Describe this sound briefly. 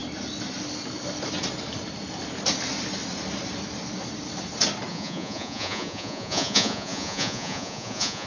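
Sommer Synoris 550 garage door opener running quietly, raising a new Raynor sectional door.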